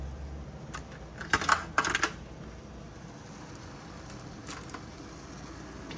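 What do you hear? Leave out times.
Scattered metallic clinks and clanks as boiled crabs are lifted from the pot with metal tongs and dropped into a stainless steel pan.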